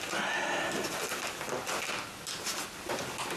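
Small irregular clicks and a brief scrape of a screwdriver working at a rubber fuel-line connection on a fuel rail, prying it loose with mild force.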